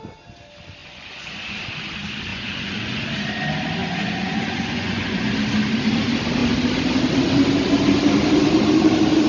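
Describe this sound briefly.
Rubber-tyred MP14 metro train pulling out.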